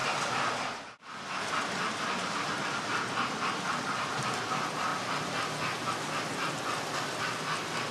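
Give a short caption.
Model railway locomotives running on the layout track: a steady electric-motor whirr with fast rhythmic clicking of wheels over the rails.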